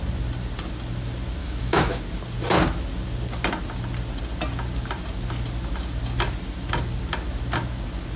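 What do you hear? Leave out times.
Instant noodles frying gently in a nonstick pan, a soft sizzle, with a wooden spoon knocking and scraping against the pan.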